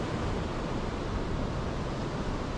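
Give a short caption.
Ocean surf washing up a beach under strong wind, with the wind rushing over the microphone: a loud, even rush of noise with no separate wave breaks standing out.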